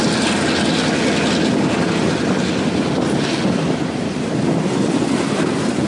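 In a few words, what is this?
diesel locomotive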